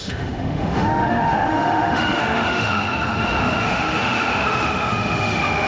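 Muscle car doing a burnout at the drag strip: the engine running hard with its rear tires spinning and squealing, a steady high squeal setting in about two and a half seconds in.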